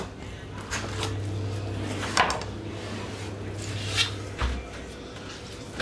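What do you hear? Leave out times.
Raw marinated lamb being threaded onto a vertical metal kebab skewer and pressed down by hand: irregular knocks, clicks and soft slaps of meat, hands and metal against a cutting board.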